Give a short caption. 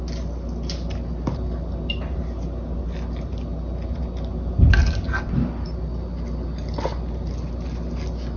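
Soft handling sounds at a plate.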